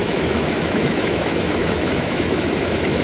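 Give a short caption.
Small stream flowing, a steady rush of water.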